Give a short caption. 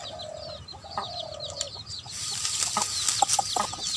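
Hand-picking of leafy wild greens: faint snaps and clicks of stems being plucked.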